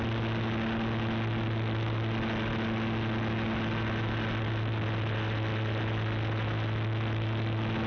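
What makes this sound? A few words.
model airplane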